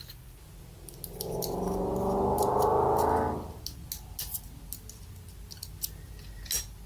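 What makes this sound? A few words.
pistol parts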